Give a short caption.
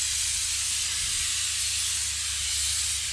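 Compressed-air spray gun hissing in long passes over a car bumper repair. The trigger is released a few times.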